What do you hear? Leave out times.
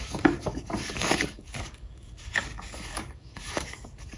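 Vintage paper greeting cards being handled: opened, closed and flipped over, giving a run of short papery rustles and light taps of card on card.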